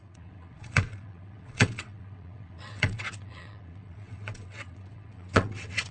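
Chef's knife chopping food on a plastic cutting board: about five sharp knocks, unevenly spaced a second or so apart, cutting through enoki mushrooms among other things. A steady low hum runs underneath.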